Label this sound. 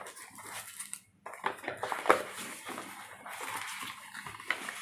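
paper packaging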